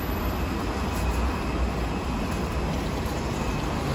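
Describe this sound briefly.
Steady low background rumble of an open urban space, with no distinct events.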